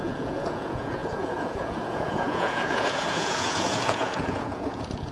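Merlin Beck 16mm-scale live steam locomotive running along the track with a steady rushing hiss and light clicks from the rails. It grows louder as it comes close and is loudest about three seconds in, then eases off.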